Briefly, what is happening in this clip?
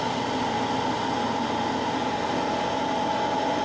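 Kitfox light aircraft's engine and propeller droning steadily in cruise, mixed with rushing wind noise, heard from inside the cabin.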